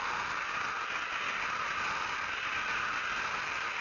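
Tractor-powered Strumyk Tosia bale wrapper running, turning a haylage bale as it pulls stretch film through the pre-stretch rollers: a steady mechanical noise.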